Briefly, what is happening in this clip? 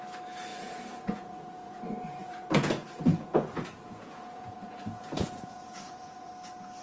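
Plastic dustpan and hand brush knocking and scraping on a hardwood floor in scattered taps.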